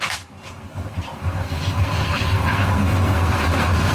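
A single short click just after the start, then a faint, steady low hum of room noise.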